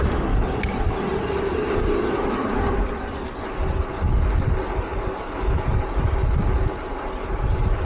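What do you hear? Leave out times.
A vehicle running steadily: a constant hum holding several fixed tones.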